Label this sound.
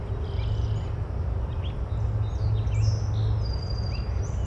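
birds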